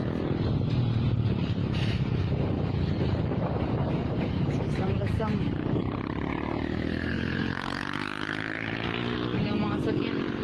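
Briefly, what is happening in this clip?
Motorcycle engine running steadily under way, with a low continuous hum, briefly swelling louder with a rising and falling sweep late on.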